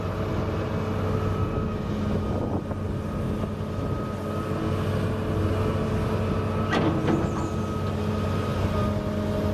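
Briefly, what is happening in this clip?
2002 Komatsu PC600LC-6 excavator's six-cylinder turbo diesel engine running steadily under hydraulic load while the boom, stick and bucket are worked, with a steady high whine. Scattered knocks and clanks come through.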